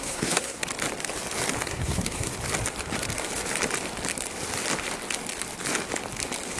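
Footsteps crunching through deep fresh snow, a dense, crackly crunch that goes on without a break.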